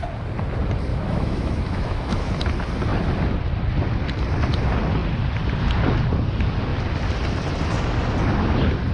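Mountain bike riding downhill on a rough dirt trail: wind buffeting the microphone over a steady low tyre rumble, with scattered sharp clicks and rattles from the bike.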